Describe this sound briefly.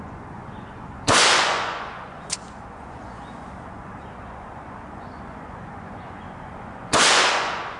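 Smith & Wesson 617 .22 LR revolver fired slowly in single action.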